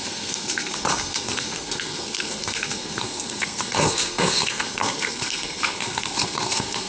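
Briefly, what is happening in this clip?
Pug licking soft-serve ice cream: a quick, irregular run of wet licking and smacking sounds.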